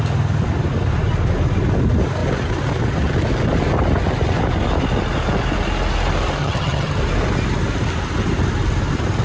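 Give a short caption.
Riding noise from a motorbike following a truck: the motorbike's engine running with wind rushing over the microphone, a low rumble that swells louder now and then.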